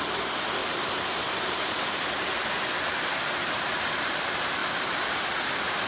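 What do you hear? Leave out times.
Water pouring over a low concrete weir on a small river: a steady rushing.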